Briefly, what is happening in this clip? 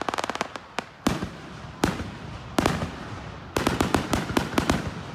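Aerial fireworks bursting overhead: sharp bangs and rapid crackling. A quick run of small cracks comes early.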